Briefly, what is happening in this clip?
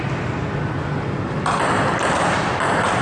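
Table tennis ball clicking off the paddles and table.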